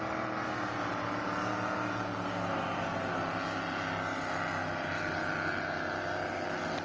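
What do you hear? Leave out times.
Engines of several racing powerboats running flat out together, a loud unbroken drone whose pitch slides down and back up as the boats pass and round the course.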